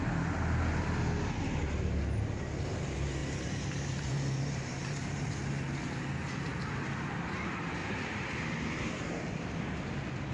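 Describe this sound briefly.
Road traffic.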